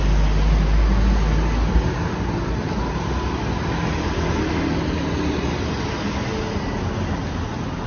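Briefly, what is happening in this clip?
Street traffic going past: a steady mix of car engines and tyre noise.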